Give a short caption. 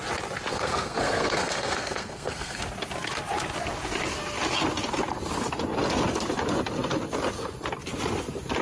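Camping gear being handled in a van's rear cargo area: irregular rustles, bumps and knocks of bags and packs.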